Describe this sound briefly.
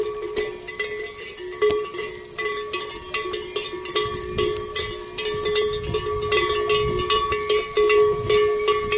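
Livestock bells on a moving flock of goats and sheep, clanking and ringing continuously.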